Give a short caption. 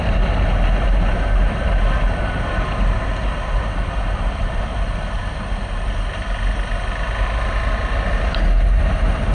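KTM 390 Adventure's single-cylinder engine running while the motorcycle is ridden, its note swelling and easing, under heavy wind rumble on the microphone.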